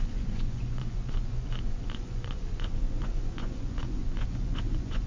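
A wooden reflexology stick working into the sole at the base of a toe, giving small crunching clicks at a steady pace of about two or three a second, the gritty 'gori-gori' sound of reflexology stick work. A low steady rumble sits underneath.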